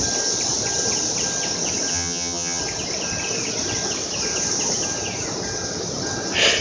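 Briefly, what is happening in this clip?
Chorus of periodical cicadas: a steady high-pitched drone.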